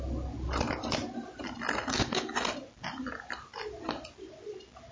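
Pleated paper fans crinkling and crackling as they are handled, with a cluster of sharp crackles between about one and three seconds in.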